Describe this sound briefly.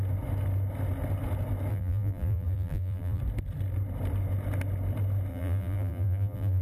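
Steady, loud low rumble of wind buffeting and road vibration picked up by a seat-post-mounted GoPro Hero 2 on a moving bicycle.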